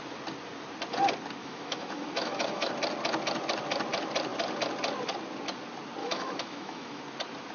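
Sewing machine stitching a rolled hem with a rolled-hem presser foot, running steadily: a really quiet hum with a fast, even run of needle ticks.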